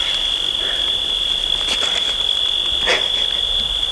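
Crickets trilling steadily in one high, unbroken tone, faint, with a brief soft rustle about three seconds in.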